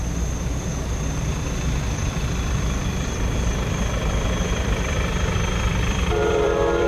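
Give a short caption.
Horn of an approaching NJ Transit commuter train, sounded for a grade crossing.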